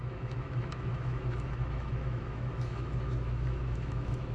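Steady low hum of running machinery, with a few faint ticks.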